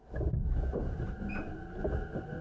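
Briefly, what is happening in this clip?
Running sound from inside a JR East E233-7000 series motor car with a Mitsubishi IGBT VVVF inverter.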